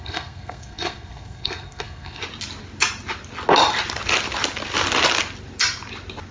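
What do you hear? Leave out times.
A person chewing a mouthful of food close to the microphone: irregular wet mouth clicks, smacks and a few crunches.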